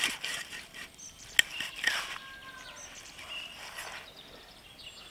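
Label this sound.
fish scaling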